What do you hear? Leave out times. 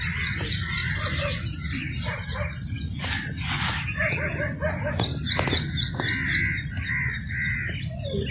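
Birds chirping in the early morning, short calls scattered throughout, over a steady high-pitched insect trill, with a low rumble of wind on the microphone.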